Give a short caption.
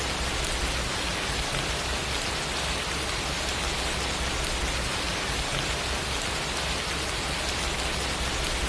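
Steady rain falling, an even hiss without change.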